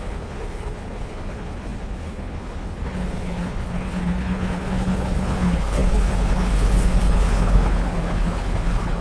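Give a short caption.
City street traffic noise with a city bus's engine drone passing close by.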